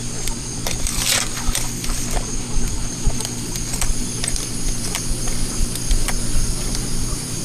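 Evening outdoor ambience: a steady high-pitched insect chirring, with scattered sharp clicks and a low hum underneath.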